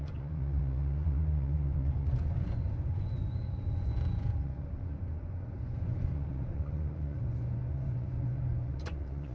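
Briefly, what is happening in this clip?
Road traffic heard from a moving vehicle on a city street: a low, steady engine drone with motorcycles and cars around.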